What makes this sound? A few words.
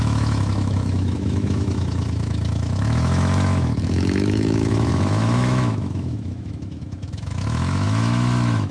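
dune buggy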